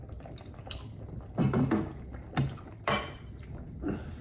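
Chopsticks clicking and clinking against ceramic bowls and a clay hot pot as food is picked out, a handful of short sharp sounds with the loudest about three seconds in.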